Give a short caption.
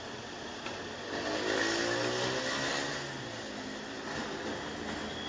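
Mercedes-Benz O-500 MA articulated bus running with a rough rumble, which the owner suspects comes from a holed exhaust.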